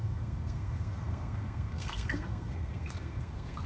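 Small splashes and drips of pool water as a swimbait is reeled fast at the surface, a few sharp ones about two seconds in, over a steady low rumble.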